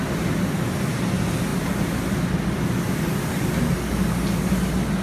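Steady rumble and hiss of a subway station platform, with a TTC subway train standing at it with its doors open.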